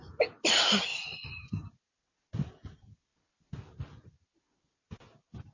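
Short, broken sounds from a person's voice and breath, with near silence between them. The loudest is a harsh burst about half a second in.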